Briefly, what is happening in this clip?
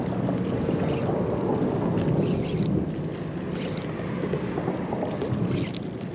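A boat motor running steadily on the water, with wind on the microphone and the wash of waves.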